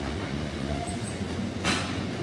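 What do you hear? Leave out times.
Container freight train's wagons rolling past at close range: a steady low rumble of steel wheels on rail.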